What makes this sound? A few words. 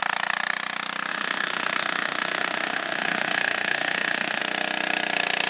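paintball marker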